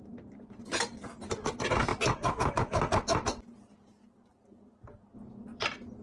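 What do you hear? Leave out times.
Hands breaking up raw dog-food patties and adding toppings into ceramic bowls.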